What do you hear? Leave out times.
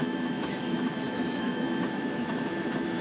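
Cabin noise of a Dornier 328 turboprop rolling on the ground after landing: the engines and propellers make a steady drone with a constant high whine over it.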